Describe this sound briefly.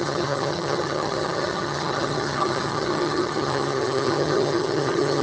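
Rain and thunderstorm ambience.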